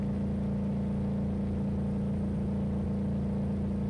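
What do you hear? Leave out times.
Generator running with a loud, steady hum that does not change.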